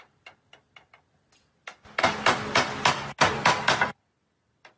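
Hammer striking a joint of a wooden sofa frame to drive the rail home. A few light taps come first, then a run of harder blows about three a second, then one last light tap.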